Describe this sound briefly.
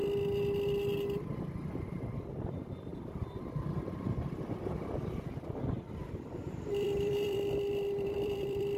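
Two held vehicle horn blasts, each one steady note.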